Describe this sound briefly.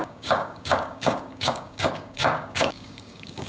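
Knife chopping food on a cutting board.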